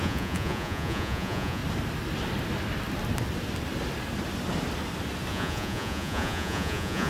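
FS Class 625 steam locomotive (625.100) moving slowly, a steady low rumble with wind buffeting the microphone.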